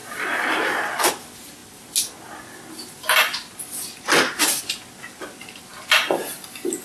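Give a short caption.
Scattered sharp knocks and clicks with some rustling as papers and small objects are handled at a wooden lectern.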